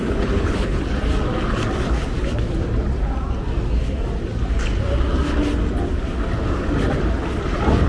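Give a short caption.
Airport terminal ambience.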